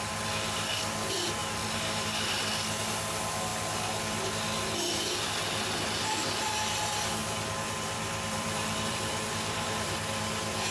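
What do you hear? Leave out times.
Wood lathe running with a steady low hum while a hand chisel cuts the spinning wooden blank.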